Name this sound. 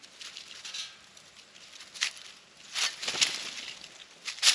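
feeding animals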